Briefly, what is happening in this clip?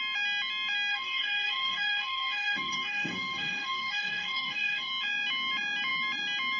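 Level crossing two-tone warning alarm sounding as the barriers lower, a loud, regularly alternating high-low tone.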